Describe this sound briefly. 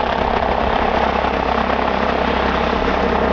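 Airbus H145 D3 five-bladed helicopter coming in to land, its main rotor and twin turboshaft engines running loud and steady.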